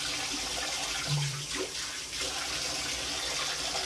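Cold water running from a bathroom tap into the sink as it is splashed onto the face for a rinse: a steady rush of water.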